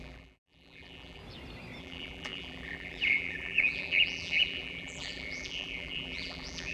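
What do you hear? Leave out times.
Birds singing.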